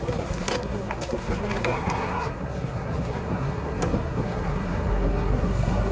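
Semi truck's engine and road noise heard from inside the cab while driving, a steady low rumble that grows louder about four and a half seconds in, with a few light clicks.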